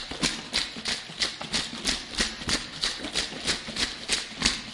TRONEL Theo anneeScolaire runinthewater
I starded shaking my bottle of water in front of my microphone to make a sound close to an agitated sea but in fact with some reverb and echo it's like hearing someone running very fast in water. There is again a tense vibe to it.
thriller, cave, run, hurry, running, water, tense